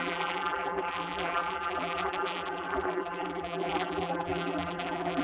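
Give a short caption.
Twin-engine F/A-18 Hornet fighter jet roaring past on a slow, gear-down pass.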